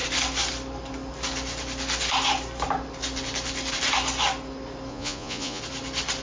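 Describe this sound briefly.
Chef's knife slicing and dicing a red onion on a cutting board: irregular knocks of the blade striking the board, with a few sharper, louder chops.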